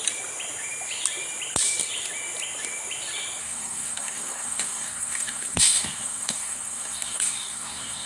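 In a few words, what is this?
wood chopping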